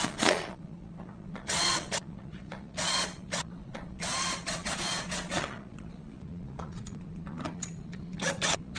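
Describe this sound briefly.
Plastic clicks, knocks and scraping as the casing of a wall-mounted split air conditioner's indoor unit is handled and snapped back together.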